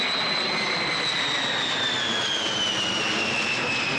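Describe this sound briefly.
B-52 bomber's eight turbofan engines on a low pass.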